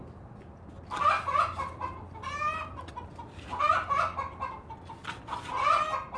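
Chickens clucking and squawking in several loud bouts of calls.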